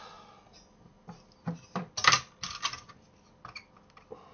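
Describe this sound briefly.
Light clicks and taps of hands handling thin wires and fiddling over a computer circuit board.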